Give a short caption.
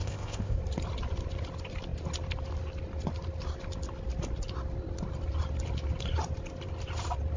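Close-miked eating sounds: wet chewing and mouth smacking of chicken curry and fried rice, with the squelch of fingers mixing curry-soaked rice. Many short clicks and smacks come over a faint steady hum.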